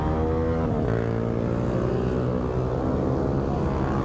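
Honda CBR500R parallel-twin motorcycle engines running at idle together, a steady drone whose pitch drifts slowly up and down.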